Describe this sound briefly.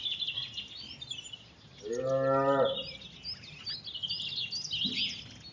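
Farmyard ambience: many small birds chirping and twittering throughout.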